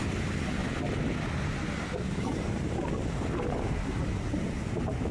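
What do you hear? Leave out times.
Sea waves breaking and washing over the rock blocks of a breakwater, a steady rushing surf with wind buffeting the microphone.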